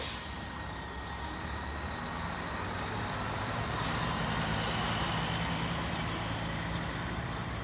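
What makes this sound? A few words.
truck engine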